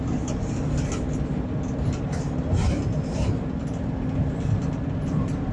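Inside the cab of a 2008 Chevrolet 3500 van-chassis truck with a 6.0-liter V8, cruising at road speed: steady engine drone mixed with tire and road noise, with a few faint clicks.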